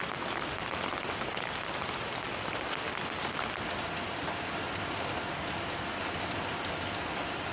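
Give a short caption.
Steady rain falling.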